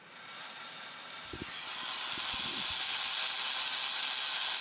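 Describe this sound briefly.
Astro-Physics 3600 telescope mount's drive motor and gear train slewing on its newly replaced gears: a steady machine whine made of several tones.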